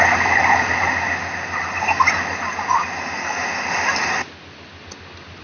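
Outdoor nature ambience from the clip's sound track, a dense steady chorus of calling animals, played back at nearly double speed. It fades a little and cuts off suddenly about three quarters of the way through, when playback stops.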